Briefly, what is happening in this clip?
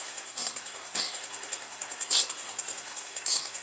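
Concrete mixer's small stationary diesel engine running with a fast, even chatter, and sharp metal clanks from the machine at irregular intervals.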